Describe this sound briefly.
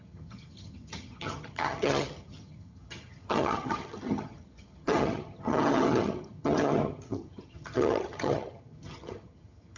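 Metal shovel scraping and shoving wet muck and water across a concrete shed floor, in about ten uneven slushy strokes with short pauses between them.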